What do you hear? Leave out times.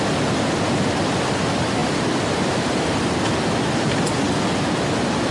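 River rapids rushing: a loud, steady wash of churning whitewater around an inflatable raft.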